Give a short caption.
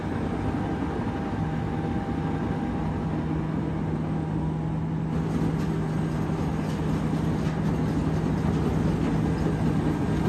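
Somboon Pattana combine harvester running steadily, its Hino diesel engine and machinery making a loud, continuous mechanical noise.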